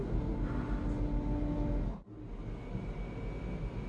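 Steady mechanical rushing noise of a running liquid-nitrogen cryotherapy chamber (cryosauna), with a held low tone over it for the first two seconds. It cuts out abruptly about two seconds in, and a steady, slightly quieter hum resumes.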